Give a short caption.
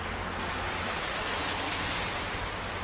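Vehicles driving past on a wet road, their tyres hissing through the water.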